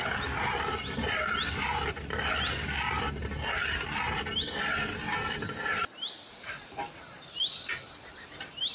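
Steel spoon stirring and scooping hot milk in an aluminium pan to cool it, with liquid sloshing and scraping that stops abruptly about five and a half seconds in. Birds chirp briefly every second or so throughout.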